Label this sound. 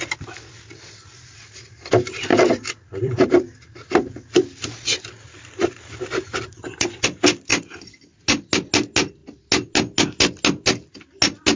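hammer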